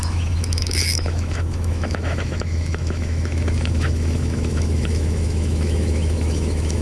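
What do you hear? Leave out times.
A steady low rumble.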